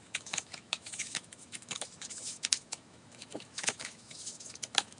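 Photocards being handled and slid into the plastic pockets of binder pages: faint, irregular clicks and rustles of card against plastic.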